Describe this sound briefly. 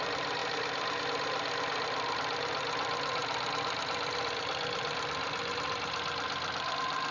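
Tata Ace Gold BS6 mini-truck's newly fitted engine idling steadily.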